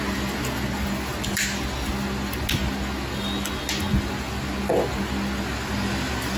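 Nail nippers snipping through a thick, crumbling toenail: about five sharp clicks spread over several seconds, the last one fuller and lower. A steady low hum runs underneath.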